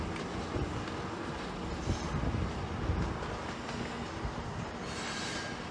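A GO Transit MP40PH-3C diesel locomotive running as it pulls a bilevel commuter train, with a steady rumble and the wheels knocking irregularly over the rail joints and switches.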